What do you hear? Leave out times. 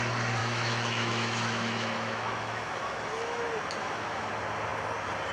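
A distant engine drone over steady outdoor background noise.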